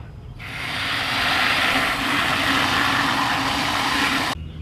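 Water from a garden hose watering wand spraying into a plastic bucket, a steady hissing rush that starts about half a second in and cuts off suddenly near the end as the wand is shut off.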